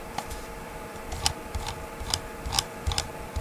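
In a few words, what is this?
computer clicks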